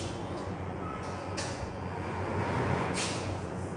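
Chalk scratching on a blackboard as a number is written, a few short scratchy strokes over a steady low hum of background noise.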